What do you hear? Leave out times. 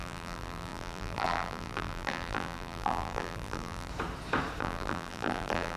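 Plastic squeegee squeaking in short strokes over wet paint protection film on a headlight lens.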